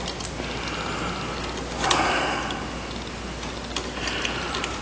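Clicks and rustling handling noise as chips are worked in and out of the BoxMotor pulse motor's circuit board during a continuity check, the sharpest clicks about two and four seconds in, over a steady low hum.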